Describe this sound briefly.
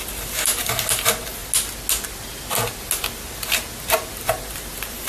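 Irregular sharp taps and clicks, a dozen or so, from splatter painting: a paintbrush loaded with thinned whipped spackle is tapped to flick drops onto cardstock in a cardboard box.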